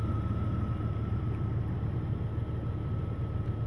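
Idling vehicle engine: a steady low rumble with a thin, steady whine above it.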